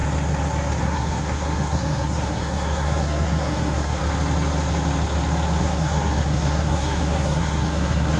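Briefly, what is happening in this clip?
Hitachi Zaxis excavator's diesel engine idling steadily.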